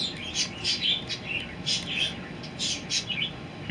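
Small birds chirping in short, quick calls, several overlapping, densest about a second in and again near three seconds, over a faint steady low background noise.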